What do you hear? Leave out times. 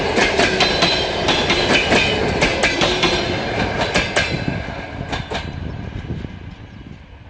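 Passenger coaches rolling past, their wheels clacking over the rail joints in a steady rhythm.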